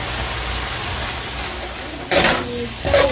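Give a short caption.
Goat meat and tomato sauce sizzling in a metal pan with a steady hiss.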